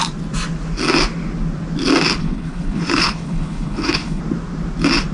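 Person biting into a slice of raw radish with a sharp crack, then chewing it, about one chew a second.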